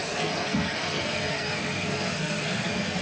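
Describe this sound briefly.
Handheld shower running: a steady hiss of spraying water as a wet cat is rinsed.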